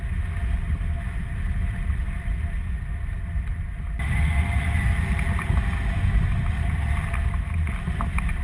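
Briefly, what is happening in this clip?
Airflow buffeting the microphone of a camera mounted on a hang glider in flight: a steady, gusting wind rush with a high, wavering whistle on top of it.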